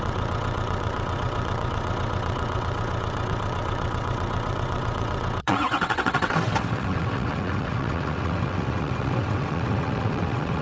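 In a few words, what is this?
engine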